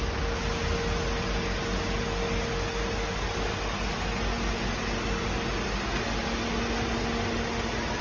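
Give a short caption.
Truck engine idling steadily with a low hum.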